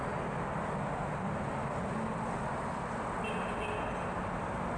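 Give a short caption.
Steady rumble of road traffic.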